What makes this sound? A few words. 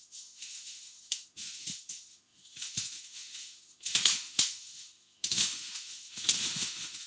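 leaf rustling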